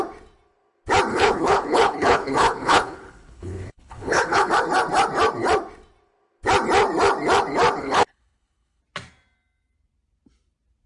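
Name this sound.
dog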